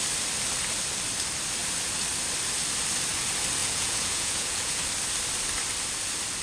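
Steady, even rushing of a distant waterfall across the valley, with no breaks or changes in level.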